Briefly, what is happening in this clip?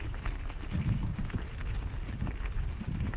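Wind buffeting the microphone of a moving bicycle rider: a steady low rumble with constant crackle.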